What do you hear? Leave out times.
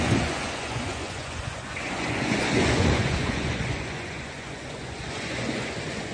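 Sea waves surging and washing in.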